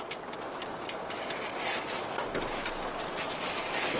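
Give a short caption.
Rain falling on a car's roof, heard from inside the cabin: a steady hiss with irregular sharp ticks of single heavier drops.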